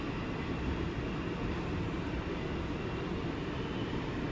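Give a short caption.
R62 subway car rolling through the station with a steady low rumble.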